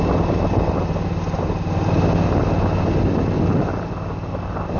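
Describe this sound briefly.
Yamaha Virago XV1100's air-cooled V-twin engine running under way.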